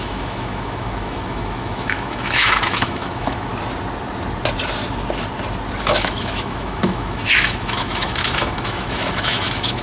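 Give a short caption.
Paper of a hardcover art book being handled and pages turned by hand: a few short rustles and scrapes scattered through, over a steady low hum.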